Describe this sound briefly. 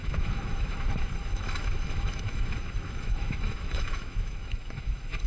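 Mountain bike descending a dirt and gravel downhill trail: steady tyre rumble and rattle of the bike, with wind on the microphone. Sharp knocks from rocks and bumps stand out.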